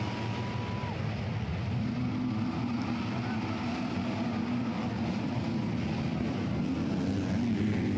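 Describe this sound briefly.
Dirt bike engines running on an enduro course, a steady engine drone that rises and falls, with crowd voices behind.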